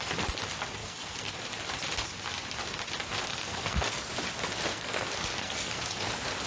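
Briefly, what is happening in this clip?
Hailstorm: a dense, steady patter of hailstones and rain striking the lawn and garden, thick with sharp ticks of single stones.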